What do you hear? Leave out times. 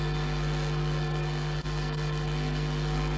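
Steady electrical mains hum with many evenly spaced overtones, unchanging throughout.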